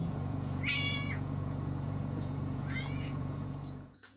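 Domestic cat meowing twice, a loud meow about a second in and a softer one near three seconds, over a steady low hum that stops shortly before the end.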